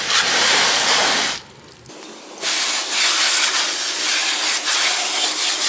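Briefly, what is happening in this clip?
Garden hose spray nozzle hissing as it blasts water through a pool robot's filter basket and over the robot's plastic body, rinsing out sand.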